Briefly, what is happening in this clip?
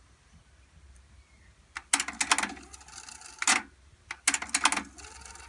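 Transport buttons and cassette mechanism of a Technics RS-TR373 double cassette deck clicking and clunking as they are pressed: a few faint clicks.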